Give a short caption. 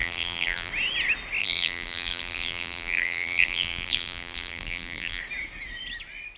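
Songbirds chirping and calling in woodland, many short rising and falling notes, over a low steady rumble.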